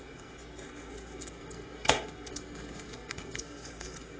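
Foil trading-card pack being handled and opened: scattered light crinkles and ticks, with one sharp click about two seconds in.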